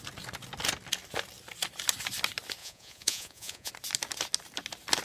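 A sheet of lined paper being folded and creased by hand, crinkling and crackling irregularly.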